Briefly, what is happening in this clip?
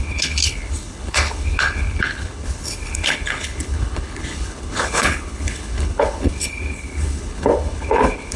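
Hard plastic toy parts tapping and clicking as they are handled and fitted together: a plastic pole pushed through a plastic topper and into a plastic cart. The clicks are sparse and quiet.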